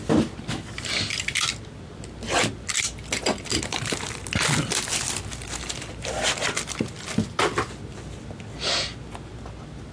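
Plastic wrap being torn and crinkled off a trading-card box, with irregular crackles and knocks as the cardboard box is handled, and a short rustle near the end as the lid is lifted.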